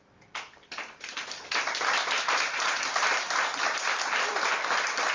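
Audience applause: a few scattered claps about half a second in, swelling into full, steady applause by about two seconds.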